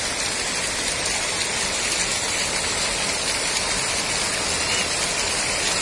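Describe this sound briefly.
Garden fountain jets splashing into a shallow pool, a steady spattering hiss of falling water.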